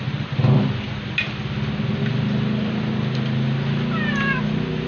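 A cat meowing in one long, drawn-out call, with a sharp click about one and a half seconds in.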